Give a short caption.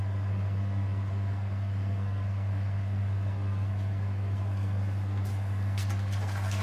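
A steady low hum throughout.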